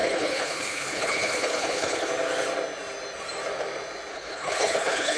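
Hydraulic pump of a 1/14-scale DXR2 RC dozer whining steadily as the blade is worked. It eases off about two and a half seconds in, then winds back up with a rising pitch near the end.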